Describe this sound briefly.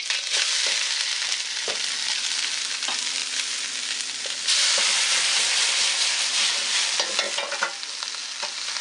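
Vegetables and noodles sizzling in a hot wok while being stir-fried, with a metal ladle scraping and clinking against the pan. The sizzling surges louder a few times.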